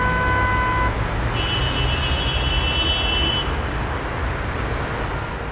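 Road traffic noise running steadily, with two sustained horn-like tones: a lower one for about a second and a half at the start, then a higher one lasting about two seconds. The noise fades out at the end.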